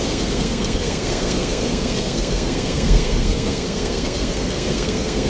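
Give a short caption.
Heavy rain beating on a moving car's roof and windshield, heard from inside the Daihatsu Terios cabin, over steady road and engine noise.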